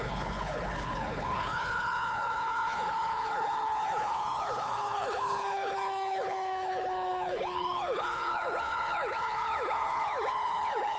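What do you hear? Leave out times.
Several fire truck sirens sounding at once.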